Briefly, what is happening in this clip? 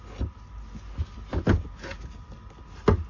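Irregular scraping, rustling and knocking as a pleated cabin air filter is pushed into its plastic housing behind the footwell trim, close to the microphone.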